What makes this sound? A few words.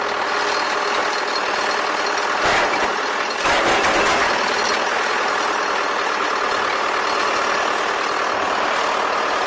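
engine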